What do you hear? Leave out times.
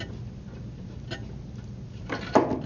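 Brass fitting of a braided water supply line being threaded onto a dishwasher's water inlet valve: scattered light metallic clicks and ticks, a few louder ones, over a low steady hum.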